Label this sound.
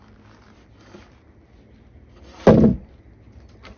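wood striking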